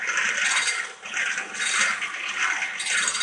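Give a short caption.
52-inch, 32-tooth circular sawmill blade spinning free with a steady whirr and hiss.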